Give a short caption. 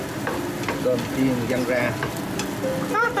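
Wooden spatula stirring and scraping diced sausage and pork roll in a hot frying pan, the food sizzling, with repeated clicks of the spatula against the pan.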